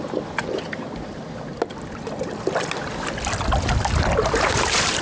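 Water splashing and churning at the boat's side as a hooked halibut is struck with a wooden-shafted harpoon pole, building about three and a half seconds in; a few sharp taps come before it.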